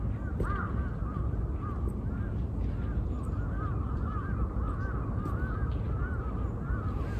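A flock of birds calling, many short rising-and-falling calls overlapping throughout, over a steady low rumble.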